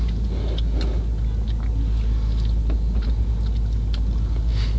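Ice cream being licked and eaten close to the microphone: small wet licks and lip smacks over the steady low hum of a car's engine heard inside the cabin.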